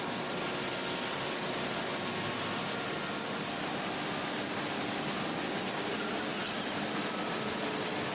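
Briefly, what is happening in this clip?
Stemas edge sanding line running.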